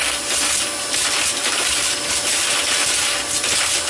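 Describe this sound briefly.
KYOWA canister vacuum cleaner running at maximum suction with a steady whine while its hose sucks up a pile of coins, which clatter and rattle through the hose into the bin.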